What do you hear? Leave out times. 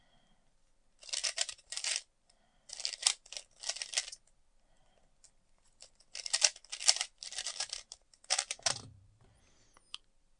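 Plastic 3x3 speed cube, freshly lubricated, being turned fast in a timed solve: bursts of rapid clicking turns broken by short pauses.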